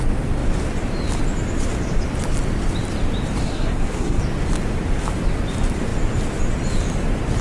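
Footsteps crunching on a track of dry leaf litter, irregular and unhurried, while small birds give short, high chirps now and then.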